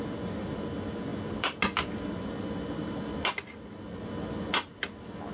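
Chef's knife cutting through a block of firm tofu and clicking against a ceramic plate: about six sharp clicks, three in quick succession a little under two seconds in, then single ones spread through the rest.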